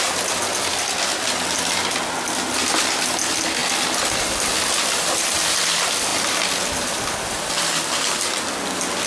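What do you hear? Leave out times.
Shark Navigator upright vacuum running over the edge of a shag rug, with debris crackling and rattling as it is sucked up over a steady motor hum.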